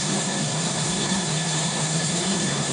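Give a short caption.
EagleTec EA-TL1530B CNC wood lathe running, its tool turning the outside of a spinning wooden blank: a steady machine hum with a hiss of cutting.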